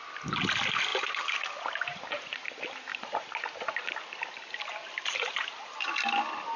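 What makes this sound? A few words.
water splashing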